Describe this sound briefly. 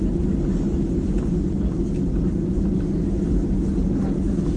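Steady low rumble inside the cabin of an Airbus A320 taxiing on a wet apron, its engines running at taxi power.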